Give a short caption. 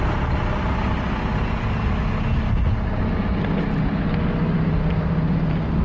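2016 Isuzu NRR box truck's four-cylinder turbodiesel idling steadily.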